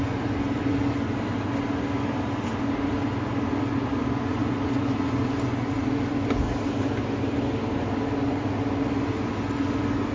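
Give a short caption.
Steady mechanical hum with a low drone holding an even pitch, and a few faint clicks.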